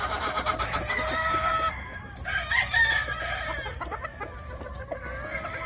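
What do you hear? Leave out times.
Blueface and Leiper gamecocks crowing in repeated bouts, with hens clucking between crows.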